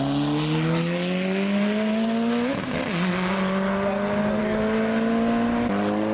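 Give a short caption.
Car engines accelerating hard at full throttle.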